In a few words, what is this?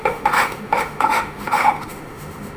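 spatula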